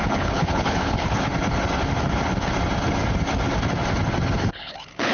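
A steady, loud rumbling noise with a choppy low end, then, after a half-second break about four and a half seconds in, a warship's anti-ship missile launching, its rocket motor's roar starting abruptly and holding steady.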